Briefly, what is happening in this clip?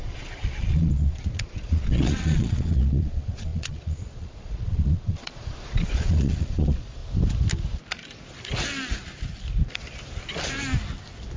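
Irregular low rumble of wind and handling noise on the microphone, broken by scattered sharp clicks from the baitcasting rod and reel being worked. Faint voices are heard now and then.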